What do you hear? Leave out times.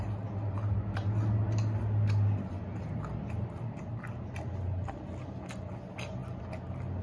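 Close-up chewing and lip-smacking of crunchy sesame chicken, with many sharp wet mouth clicks, over a low steady hum.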